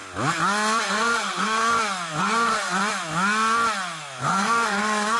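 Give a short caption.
Husqvarna 560 XP two-stroke chainsaw limbing a fallen tree.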